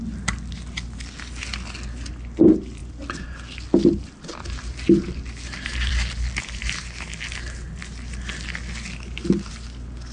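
Nitrile-gloved hands handling greasy pump valve parts and an O-ring, with a faint crinkling and rustling of the gloves. A few dull knocks sound on the workbench, the loudest about two seconds in and the last near the end.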